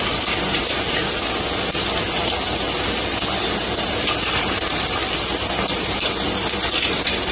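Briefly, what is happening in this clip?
Breaded potato cheese balls deep-frying in hot oil: a steady high sizzle with frequent small crackles and pops.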